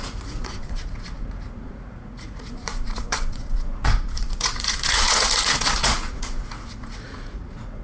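Foil trading-card pack wrapper being torn and crinkled, a rustling burst about three and a half to five and a half seconds in, with faint clicks and shuffles of cards being handled around it.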